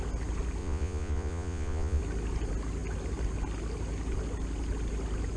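Watersnake T24 electric trolling motor running steadily as it pushes a kayak, a continuous low hum with faint water sounds. A brief low thump right at the start.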